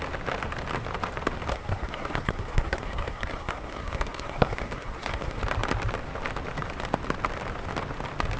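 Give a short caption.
Light rain falling on an umbrella: a steady, dense run of small drop ticks.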